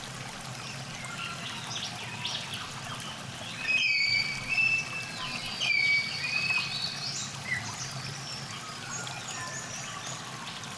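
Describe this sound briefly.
Steady trickle of river water at the bank.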